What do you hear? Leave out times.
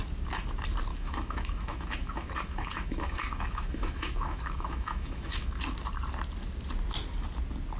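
A person chewing and biting cooked octopus close to the microphone, with short clicks at irregular intervals throughout.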